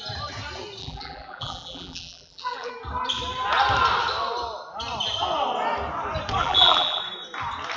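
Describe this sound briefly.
A basketball being dribbled on a hardwood gym floor, a thud every so often, under players' and coaches' shouts echoing in a large sports hall.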